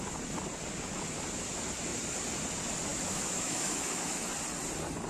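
Storm surf: waves breaking and washing up the shore in a steady loud rush, with strong wind rumbling on the microphone.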